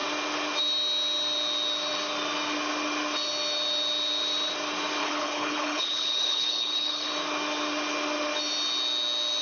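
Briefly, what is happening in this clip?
Wood CNC turning lathe cutting twisted spiral spindles: the high-speed cutter spindle motors whine over a steady hiss of cutting wood.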